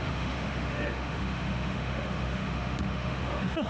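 Steady hum of an inflatable arena's air blower running continuously. A single sharp knock comes about three seconds in, and laughter starts near the end.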